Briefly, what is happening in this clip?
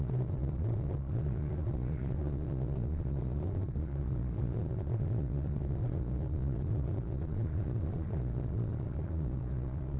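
Steady low rumble on the nest-camera microphone, even in level throughout, with no distinct calls or knocks.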